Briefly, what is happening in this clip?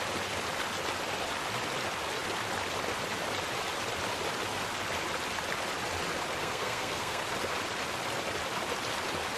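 The Kitimat River rushing steadily, an even unbroken water noise with no separate events standing out.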